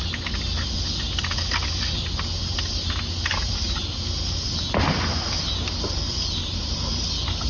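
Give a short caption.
Crickets chirping steadily over a low hum.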